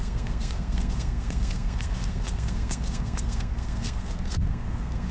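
A stack of cardboard baseball trading cards being flicked through by gloved hands, making light papery ticks several times a second. There is one dull thump toward the end.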